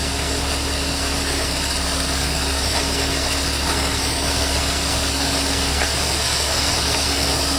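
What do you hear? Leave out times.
Concrete mixer truck's diesel engine running at a steady speed while the drum turns and concrete discharges down the chute, with a few faint ticks over the drone.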